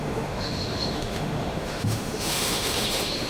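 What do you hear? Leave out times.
Birds chirping and trilling over low background hiss.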